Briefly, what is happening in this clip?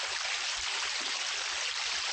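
Rainforest stream and cascade water running steadily, an even rushing hiss, with a few short high chirps over it.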